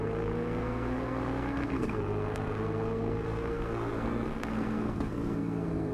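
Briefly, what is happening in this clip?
Motorcycle engines on the move: a Royal Enfield GT650 parallel twin and a Suzuki Hayabusa inline-four riding close together. The pitch climbs under throttle and drops at each gear change, several times over. The Hayabusa's engine is loud enough to drown out the GT650.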